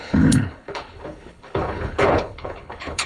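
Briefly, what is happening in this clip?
Irregular metal clunks, knocks and rattles from hands and tools working on an ATV's front end while its winch is taken off.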